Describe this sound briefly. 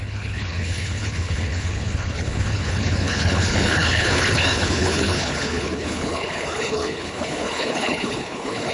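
Amtrak diesel passenger train passing at speed: a low engine hum as the locomotive goes by.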